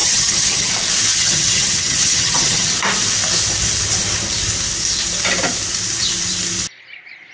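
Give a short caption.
Sliced capsicum, tomato and carrot sizzling in oil in a nonstick frying pan while a spatula stirs them, with scraping and several sharp taps of the spatula on the pan.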